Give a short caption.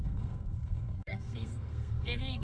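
Steady low rumble of a car driving on an unpaved dirt road, engine and tyre noise heard from inside the cabin.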